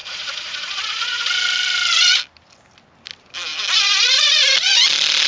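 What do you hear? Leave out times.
Cordless drill driving screws.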